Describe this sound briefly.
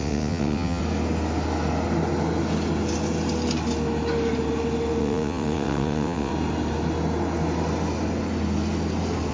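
SANY 210 crawler excavator's diesel engine running steadily under working load, with a steady whine over the engine's low hum.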